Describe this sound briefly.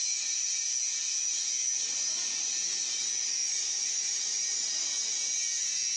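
Steady, loud, high-pitched machine whine over a hiss, unchanging throughout.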